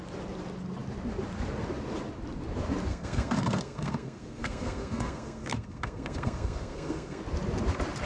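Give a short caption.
Wind buffeting the microphone, a steady rumbling rush, with a few sharp knocks and clacks from crab tongs and a cooler as a blue crab is dropped in.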